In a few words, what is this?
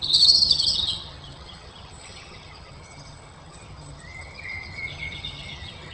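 bird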